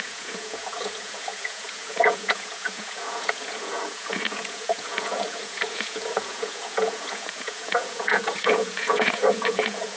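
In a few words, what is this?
sailboat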